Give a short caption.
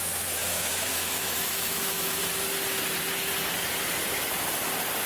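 Elgin Broom Badger street sweeper at work: a steady, loud rushing of its sweeping gear over the truck's engine hum.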